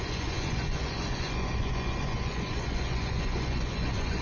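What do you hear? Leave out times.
Metal lathe running, turning a steel ring in its chuck while the tool cuts it: a steady low machine hum with a faint high whine from the cut that comes and goes.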